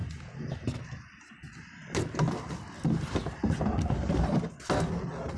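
Handheld phone being carried and jostled: rustling and bumping against the microphone, with several sharp thumps, the loudest a little over one and a half seconds in and about four and a half seconds in.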